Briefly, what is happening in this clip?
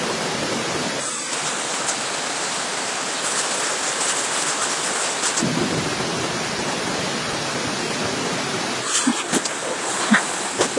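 Steady rush of a rocky stream running, its tone changing abruptly several times.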